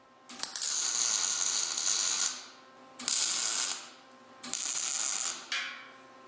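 MIG welder arcing on steel square tubing, in three bursts of harsh hissing noise: one of about two seconds, then two shorter ones, likely tack welds.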